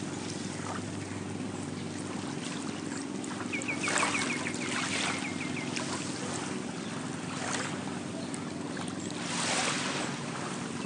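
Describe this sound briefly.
Calm seawater lapping at the shore in a few short, soft washes, over a steady low engine hum, with brief series of high bird chirps now and then.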